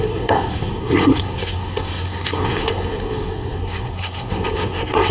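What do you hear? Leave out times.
Card stock and paper pieces being handled while they are set up for gluing: scattered rustles and light taps.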